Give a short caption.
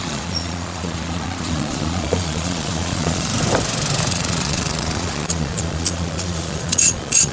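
Steady low rumble of street traffic with motorbikes passing.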